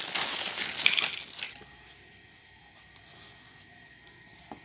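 Clear plastic wrapper crinkling and tearing as it is pulled open, for about a second and a half. After that, only faint room noise with a faint steady high tone.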